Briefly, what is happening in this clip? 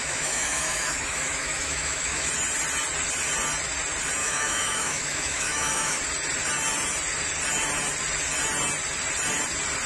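Electric hand angle grinder running steadily with its disc ground along the edge of a steel brush-cutter blade, sharpening the blunt cutting edge: a constant high motor whine over a grinding rasp.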